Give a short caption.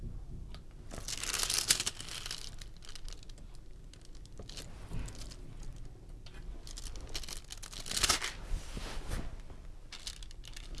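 Diamond painting in progress: many small clicks and taps of a drill pen picking up resin drills and pressing them onto the sticky canvas.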